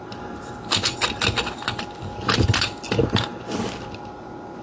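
Light clicks and small knocks from a diecast Tomica skip truck being handled, as its lifting arms are swung and the skip bin is raised off the bed, in two quick clusters starting about half a second in and about two and a half seconds in, with one last click near four seconds.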